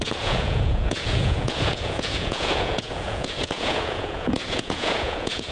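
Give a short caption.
Helios (Weco) 'Sword of Fire' 62-shot firework battery firing: a fast, loud succession of shots over a steady hiss.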